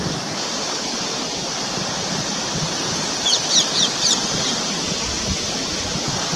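Steady rushing wind blowing across the microphone. About halfway through, a bird gives a quick run of high chirps.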